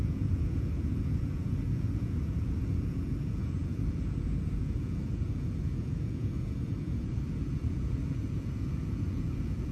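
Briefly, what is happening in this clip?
Cabin noise inside an Airbus A321-200 airliner during its descent: a steady, even rumble of the engines and the airflow around the fuselage.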